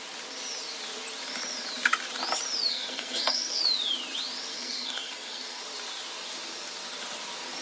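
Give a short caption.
Small hand seam roller worked back and forth over tape on a rubberised drysuit.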